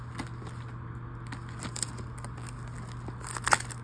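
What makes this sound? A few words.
plastic wrap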